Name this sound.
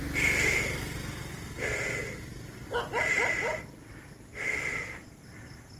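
breathing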